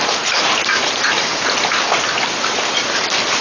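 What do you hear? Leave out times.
Puppies eating dry kibble from a glass dish: a quick, irregular run of small crunches and clicks as kibble and teeth knock against the dish.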